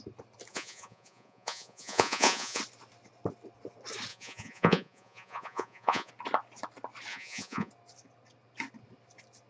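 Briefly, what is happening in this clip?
Irregular rustling, scraping and tapping as trading card boxes, their plastic wrap and the cards are handled and opened on a table, in short bursts with quiet gaps, over a faint low steady hum.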